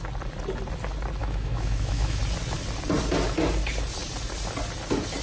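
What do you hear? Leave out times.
Thick yee mee gravy boiling hard in a wok, with a steady low bubbling and scattered popping of bursting bubbles.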